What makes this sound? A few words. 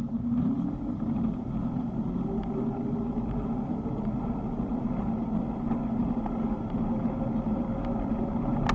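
engine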